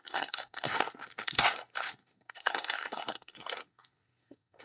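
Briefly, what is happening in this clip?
Trading card pack wrappers being torn open and crinkled by hand, in repeated bursts of rustling separated by short pauses.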